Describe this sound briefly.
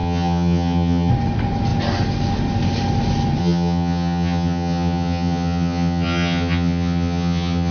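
Siemens C651 metro train heard from inside a carriage as it slows to a stop along a station platform. A low running rumble carries throughout.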